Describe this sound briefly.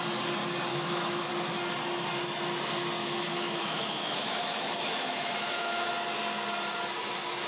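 CNC router's spindle motor running at high speed with its bit cutting into a wooden board, a steady high whine over the rush of the cut.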